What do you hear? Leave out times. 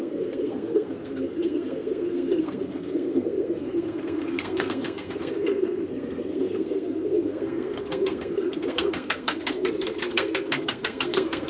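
A loft of Banarasi pigeons cooing, a continuous low chorus of overlapping coos, with a few short runs of rapid clicking or rustling.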